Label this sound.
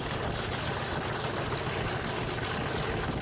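diesel locomotive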